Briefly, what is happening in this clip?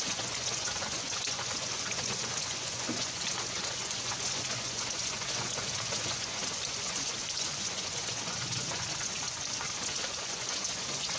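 Light rain falling steadily in a pine forest: a soft, even hiss made of many small drop ticks on pine needles and the needle-covered ground.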